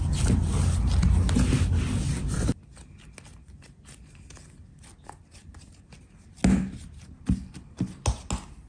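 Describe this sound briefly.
Hands kneading soft pizza dough: dense, irregular sticky pressing and slapping sounds over a low hum.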